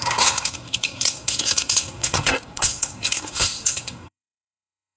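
Metal measuring spoons clinking and a plastic lime juice bottle clicking as lime juice is measured out: a quick run of sharp clicks and clinks that cuts off suddenly about four seconds in.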